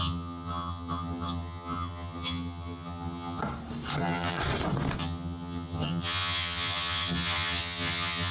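Sliced zucchini and sweet peppers dropped into a frying pan with a brief rustling clatter about four seconds in, then a steady soft sizzle as they start to fry.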